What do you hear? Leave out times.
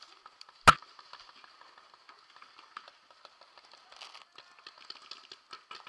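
Paintball markers firing.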